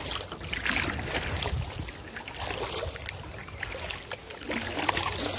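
Kayak paddle strokes: the blade swishing through calm water and dripping, swelling about every second or two, with a few light clicks.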